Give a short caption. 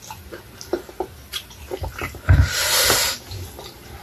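Close-up mukbang eating sounds: a person chewing and crunching a meal of rice with raw vegetables and sambal, eaten by hand. Irregular crunches and mouth clicks throughout.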